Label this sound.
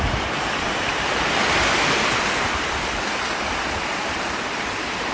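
ocean waves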